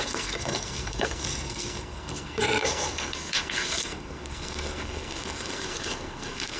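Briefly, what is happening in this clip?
Plastic packaging crinkling and rustling as hands unpack a camera and its strap from a cardboard box, in irregular bursts.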